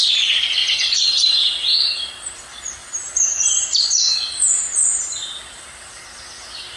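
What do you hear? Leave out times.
Songbirds singing in quick chirps and trills, phrase after phrase.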